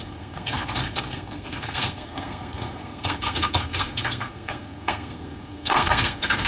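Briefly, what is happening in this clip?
Scattered small clicks and taps of tweezers and a screwdriver against a smartphone's metal shield and frame and the table.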